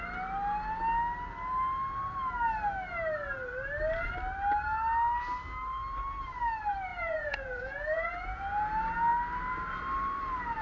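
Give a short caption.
Fire engine sirens wailing, heard from inside the cab.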